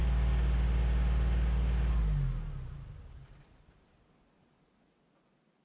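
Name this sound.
tractor engine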